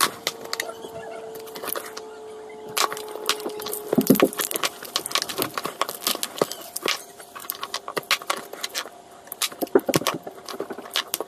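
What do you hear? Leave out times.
Old, brittle sheathing and wire insulation on a Mercedes M119 lower engine wiring harness crackling and tearing as it is slit with a blade and peeled off the wires, in irregular sharp crackles and clicks. The insulation is aged and crumbling apart.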